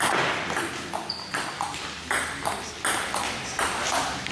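Table tennis rally: the ball clicking sharply off the players' bats and bouncing on the table, an even back-and-forth of about two to three hits a second. A brief high squeak sounds about a second in.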